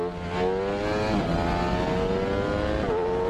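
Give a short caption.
2021 Ducati Streetfighter V4's 1103 cc V4 engine pulling hard up through the gears, its pitch climbing steadily and dropping briefly at each of several quick upshifts.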